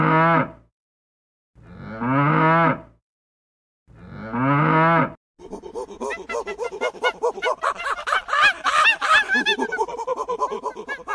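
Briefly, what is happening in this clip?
Cattle mooing.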